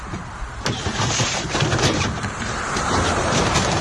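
Wind buffeting the microphone, with a few sharp knocks of gear being handled.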